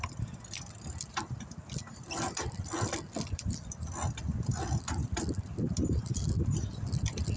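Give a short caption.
Bicycle rattling along a rough dirt trail: irregular clicks and jingles from loose parts over a low rumble of tyres and wind.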